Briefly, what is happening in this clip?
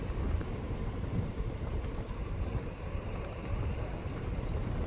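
Wind buffeting an action camera's microphone while riding a bicycle, with road noise.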